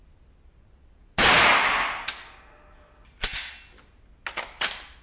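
A .22 LR shot from a Walther Colt M4 OPS carbine about one and a half seconds in, ringing briefly in the small range. It is followed by several sharp metallic clicks and clacks as the carbine's action is worked by hand. The shooter blames the carbine's repeated feeding failures on its very tight chamber.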